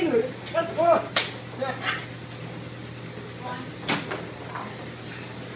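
Lithographic plate cleaning machine running with a steady low hum. Two sharp knocks come about one and four seconds in as the aluminum plates are handled, with faint voices in the room.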